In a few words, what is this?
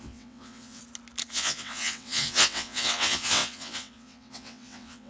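card pack wrapper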